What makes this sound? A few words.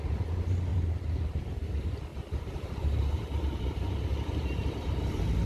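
car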